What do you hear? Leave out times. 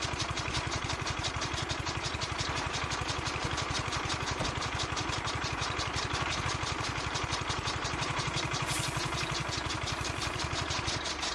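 Small motor of a miniature model tractor running steadily, driving a toy chaff cutter through a belt and flywheel.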